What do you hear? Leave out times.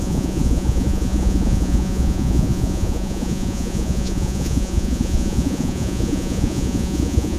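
Road noise heard from inside a car driving on a wet, slushy road.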